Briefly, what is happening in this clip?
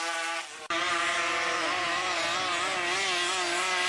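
Drag-racing ATV engine revving hard and held at high revs during burnouts, its pitch wavering up and down, with tyre spin under it. The sound breaks off abruptly several times.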